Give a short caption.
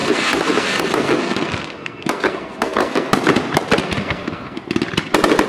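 Aerial fireworks bursting in rapid succession, with dense crackling pops. They come in thick volleys.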